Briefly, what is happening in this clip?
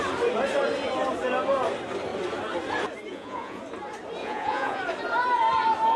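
Voices of people chatting at an outdoor football ground, several talking over each other.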